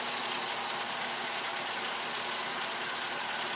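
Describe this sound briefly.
12-inch Atlas lathe running steadily under power while the tool cuts a shallow taper in aluminum bar.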